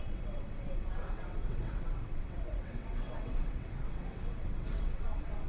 Station exit, Zoom H4n + Soundman OKM II
Miaoli County, Taiwan